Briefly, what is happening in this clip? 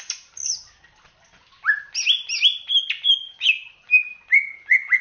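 Greater green leafbird (cucak ijo) singing: fast phrases of sharp, downward-slurred whistled notes.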